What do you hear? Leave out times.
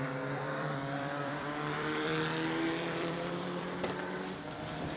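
Several racing cars' engines running at speed on the track, overlapping, their pitch climbing slowly as they accelerate.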